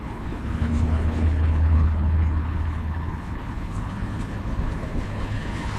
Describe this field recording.
passers by and traffic over the river Manzanares.